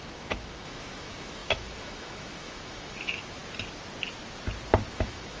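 Kitchen knife knocking and tapping on a plastic cutting board while a small largemouth bass is gutted: a few sharp knocks about a second apart, faint small ticks in the middle, then three quicker knocks near the end.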